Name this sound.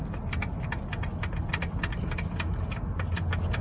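hand tools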